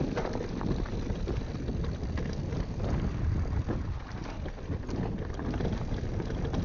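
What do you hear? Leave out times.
Mountain bike riding fast over a loose, rocky dirt trail: steady tyre rumble on the gravel with frequent rattles and knocks from the bike over stones, under heavy wind buffeting on the microphone.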